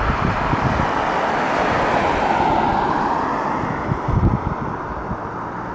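A road vehicle passing: its rushing tyre and engine noise swells to a peak about two and a half seconds in, drops in pitch, and fades away. Wind buffets the microphone in low thumps.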